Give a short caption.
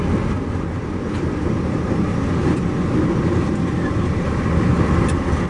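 TasRail ore train passing.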